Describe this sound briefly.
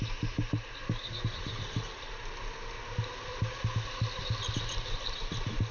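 Electric go-kart driven fast on an indoor track: the motor's whine rises and falls with speed, repeating through the laps, with brief bursts of tyre squeal in the corners. Wind rumble and rattling vibration on the onboard camera run underneath.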